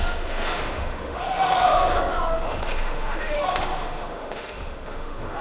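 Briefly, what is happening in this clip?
Badminton rally in a large hall: rackets striking the shuttlecock in a run of sharp hits, with court shoes squeaking on the mat. Reverberant hall murmur and background voices run underneath.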